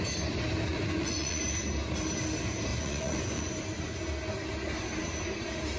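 Loaded coal hopper cars of a CSX freight train rolling past: a steady heavy rumble of steel wheels on rail, with a thin high wheel squeal over it from about a second in.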